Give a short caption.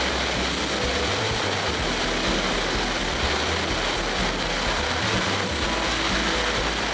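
Radio-controlled model jet's KingTech K-170 turbine flying past.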